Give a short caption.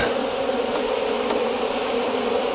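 Japanese honeybees buzzing steadily around an open hive box and its frames.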